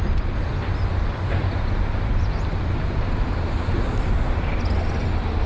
金崙村, Taimali Township - the embankment
Next to the embankment .Traffic Sound, The distant sound of train traveling through